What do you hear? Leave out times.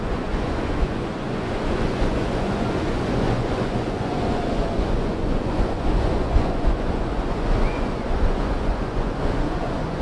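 Ocean surf breaking and washing up the sand around the pier pilings: a steady rushing wash, with a low wind rumble on the microphone.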